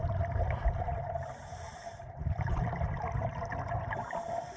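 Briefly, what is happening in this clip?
Scuba diver breathing through a regulator underwater: short hissing inhales alternating with longer rumbling bursts of exhaled bubbles, about eight breaths in slow succession, over a faint steady hum.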